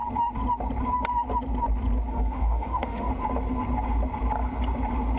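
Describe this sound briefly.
Loud, steady riding noise on a wet road: a low rumble of wind on the microphone and tyre and traffic noise, with a wavering whine running through it.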